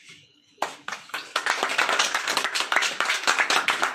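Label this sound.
applause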